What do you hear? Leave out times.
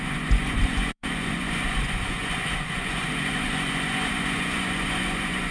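Vespa PX200's single-cylinder two-stroke engine running on the move, its note dipping and rising a couple of times before holding steady, with wind noise on the microphone.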